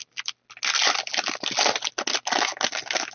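Foil hockey card pack wrapper being torn open and crinkled by hand, in irregular crackling bursts, with a brief pause about half a second in and then steadier crinkling.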